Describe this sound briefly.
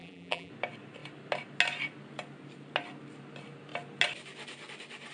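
Scattered light clinks, taps and scrapes of utensils against dishes, irregular.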